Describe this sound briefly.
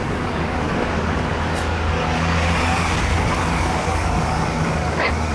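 A motor vehicle running steadily.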